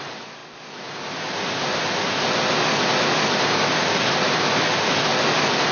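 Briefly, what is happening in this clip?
Loud, steady hiss of static noise that starts abruptly.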